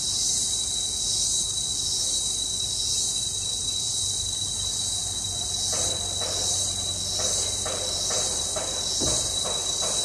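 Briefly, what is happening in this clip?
Steady, high-pitched insect chorus.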